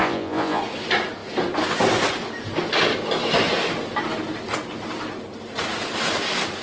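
Scattered light taps and knocks of footsteps on a tiled floor, the loudest about three seconds in.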